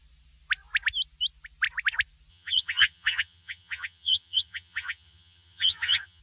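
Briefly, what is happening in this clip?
A quail calling over and over: clusters of short, sharp, high notes, many with lower rasping notes, over a steady low hum.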